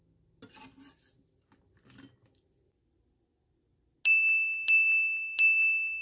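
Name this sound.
knife chopping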